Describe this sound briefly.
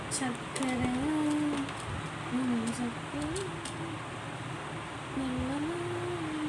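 Steady room noise from a running fan.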